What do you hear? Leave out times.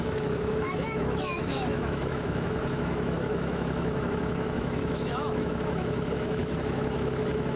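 Tractor engine running steadily while pulling a trailer.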